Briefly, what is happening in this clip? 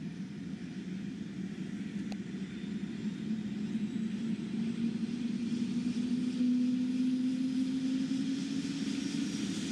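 Eurocopter AS350 Écureuil single-turbine helicopter on the ground spooling up with its main rotor turning.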